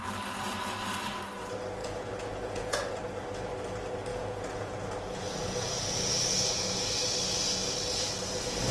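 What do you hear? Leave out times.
Bench drill press motor running steadily.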